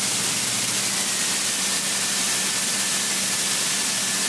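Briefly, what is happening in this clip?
Steady cabin noise of a light single-engine aircraft in flight, a hiss of engine and airflow with a low steady engine hum underneath and a thin high tone that dips slightly in pitch and comes back.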